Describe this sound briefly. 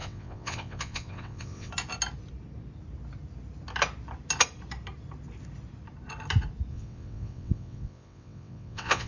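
Irregular metallic clinks and taps of a steel engine guard bar and its mounting hardware being handled and fitted against a motorcycle frame mount.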